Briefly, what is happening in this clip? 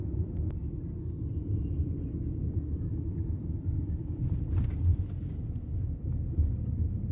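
Car driving, heard from inside the cabin.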